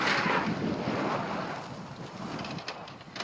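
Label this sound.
rally car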